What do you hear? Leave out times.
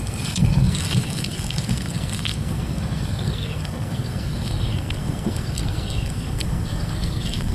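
Hands pressing and patting wet mud-and-straw plaster onto a clay stove: soft squelches and pats.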